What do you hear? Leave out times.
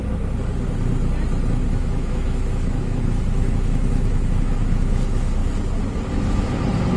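Interior sound of a MAN NG313 articulated city bus on the move: its MAN D2866 inline-six diesel engine (310 hp) driving through a ZF 5HP592 five-speed automatic gearbox.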